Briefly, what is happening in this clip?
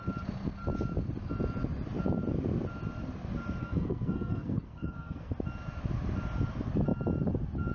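Rear-loader garbage truck backing up.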